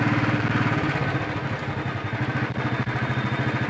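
Royal Enfield Bullet's single-cylinder four-stroke engine running under way, with an even, rapid thump; its note shifts about a second in.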